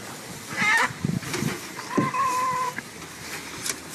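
A chicken squawking in distress as it is handled for slaughter. There is a short wavering squawk about a second in, then a longer, steady call lasting most of a second near the middle, with a knock just before it.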